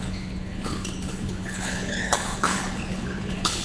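Badminton rally: sharp racket strikes on the shuttlecock, three clear hits in the second half, with lighter clicks and short squeaks in between.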